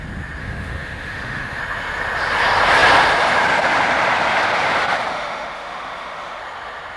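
Four coupled Class 20 diesel-electric locomotives with English Electric eight-cylinder engines running past as a light-engine move. The engine and wheel noise builds as they approach, is loudest about two and a half to four and a half seconds in as they pass, and fades as they draw away.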